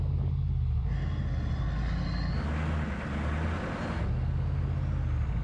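Off-road 4x4 engines running hard under load in low range, a steady deep drone whose tone changes a few times.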